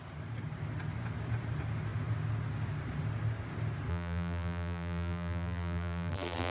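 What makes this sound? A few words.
gunshot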